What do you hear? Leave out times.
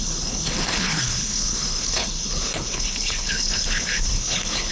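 A steady, high-pitched chorus of insects.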